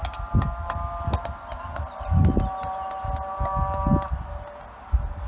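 Distant call to prayer sung from a minaret: a man's voice holding long, drawn-out notes. Wind gusts rumble on the phone's microphone.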